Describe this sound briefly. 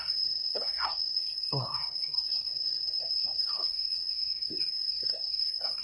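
Steady high-pitched chirring of insects, with faint, brief voices in the background.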